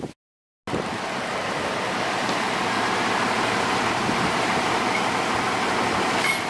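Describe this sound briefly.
Steady drone of a vehicle engine running.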